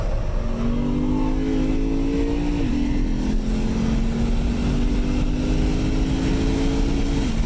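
Stock Lexus RC F's 5.0-litre V8 accelerating hard, heard from inside the cabin: the engine's pitch climbs, drops at an upshift about three seconds in, then climbs again and drops at a second upshift near the end, over a heavy low road and wind rumble.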